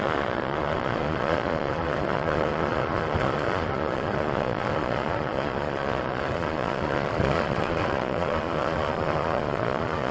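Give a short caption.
Ground eruption of mud and water spraying high into the air under pressure, a loud steady rushing noise without a break.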